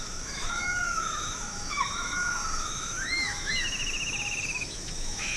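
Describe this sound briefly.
Forest ambience: several birds calling and singing over a steady high hiss.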